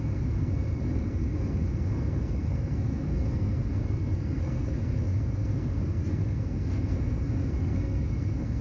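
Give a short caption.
Steady cabin noise of an Airbus A320 in flight: a constant low rumble of engines and airflow, heard from a window seat over the wing.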